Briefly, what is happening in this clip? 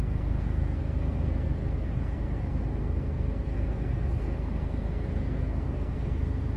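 Steady engine drone and road noise heard inside a truck's cab while driving on a motorway.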